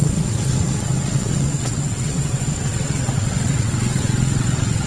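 Steady low rumble of background noise, with a thin steady high-pitched whine above it and a faint click about two seconds in.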